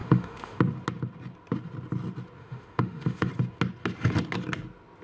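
A mains plug being pulled out of a plastic power strip and its cable handled: a string of irregular small clicks, knocks and rubs, unevenly spaced.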